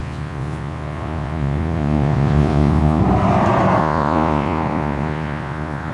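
A vehicle passing by: its noise swells over about two seconds, peaks midway and fades away, over a steady low hum.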